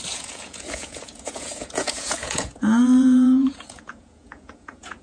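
Cardboard and plastic packaging of a Funko mystery mini box crinkling and rustling with small clicks as it is opened, with a sharp click near two and a half seconds in. Right after comes a loud, steady one-second tone, then only a few faint clicks.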